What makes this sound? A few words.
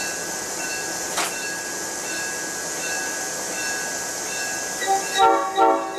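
locomotive horn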